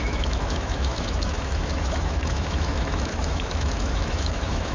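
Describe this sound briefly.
Thin streams of water trickling down a mossy rock face and splashing onto wet leaves: a steady hiss of running water dotted with many small drips.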